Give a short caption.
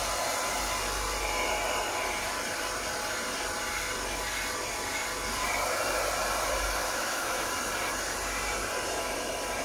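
Handheld hair dryer blowing steadily, drying a wet kitten's fur.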